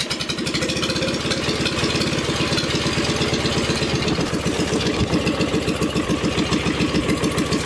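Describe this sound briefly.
Wisconsin THD air-cooled two-cylinder engine starting up and running with an even, regular firing beat, its two cylinders firing 360 degrees apart. It runs steadily.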